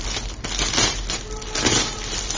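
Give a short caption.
Plastic packaging crinkling and rustling in irregular bursts as a courier mailer and the clear plastic wrap of a garment are handled and pulled open.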